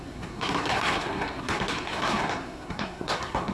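Crinkling and rustling of a candy bag as it is handled and a gummy is pulled out, in short, irregular spells.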